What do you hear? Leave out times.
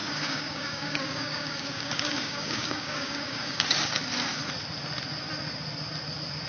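Insects buzzing steadily in a high, constant drone, with a few short rustling noises from dry leaf litter.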